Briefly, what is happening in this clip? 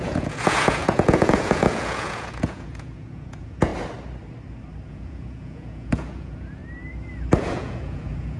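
Aerial fireworks display.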